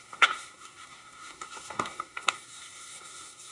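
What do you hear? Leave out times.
Cloth pad rubbing Danish oil onto walnut boards, a continuous scratchy wiping with a few sharp knocks as the box half is handled.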